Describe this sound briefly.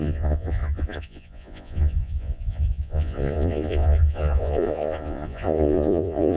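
Muffled underwater gurgling and sloshing of water around a submerged camera, rising and falling in irregular surges.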